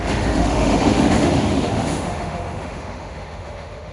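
Two CSX EMD diesel locomotives, a GP40-3 and a GP38-3, running light past and away, their engines and wheels on the rails fading steadily as they recede. The horn cuts off right at the start.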